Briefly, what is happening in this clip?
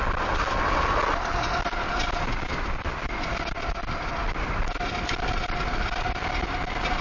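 Heavy wind rushing over the microphone of a fast-moving electric scooter.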